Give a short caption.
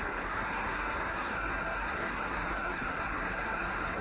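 Steady city street traffic noise, a continuous wash of vehicle sound.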